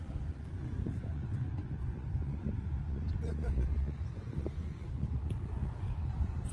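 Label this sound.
car engine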